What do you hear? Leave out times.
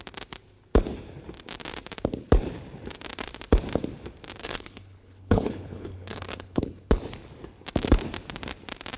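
A 25-shot consumer fireworks cake firing.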